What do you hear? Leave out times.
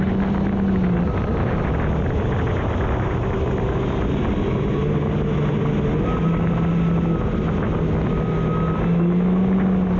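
Supercharged four-cylinder engine of a 2022 Kawasaki Ultra 310LX personal watercraft running hard at speed, its pitch dropping and rising again several times as the throttle changes. A thin, high supercharger whine comes and goes above it, over a steady rush of spray and wind on the microphone.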